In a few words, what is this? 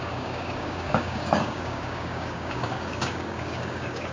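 ambience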